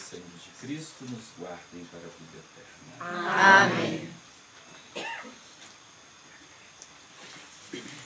Tangara, MG, Brasil - Mass for Sao Sebastian, during the night, outisde
Mass for Sao Sebastian, outside during the night, in the countryside of Minas Gerais (Brasil). A group of 30 people (approx.) praying and singing for the celebration of Sao Sebastian during the night of 18th of January 2019 in the Tangara Community in Minas Gerais (Brasil).
Recorded by an Ambeo Smart Headset by Sennheiser
GPS: -20.1160861, -43.7318028
Rio Acima - MG, Brazil, 18 January, 20:00